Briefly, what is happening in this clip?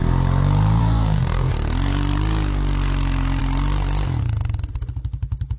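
Honda ATC 200X three-wheeler's single-cylinder four-stroke engine revving up and down as it is ridden under load through deep snow. The sound breaks off abruptly and changes a few times.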